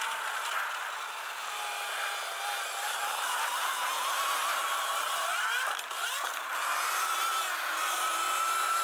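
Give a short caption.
Sur-Ron Light Bee electric dirt bike being ridden on a dirt track: the electric motor's whine rises and falls with speed over wind and drivetrain rattle.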